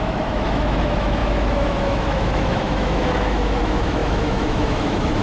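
Paris Métro MF77 steel-wheeled train arriving at an underground station: a loud running rumble that grows gradually louder, with a whine that falls slowly in pitch as the train slows.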